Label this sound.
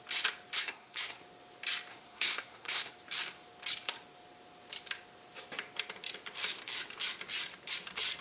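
ratchet wrench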